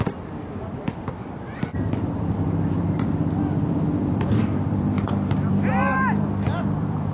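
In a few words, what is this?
cricket bat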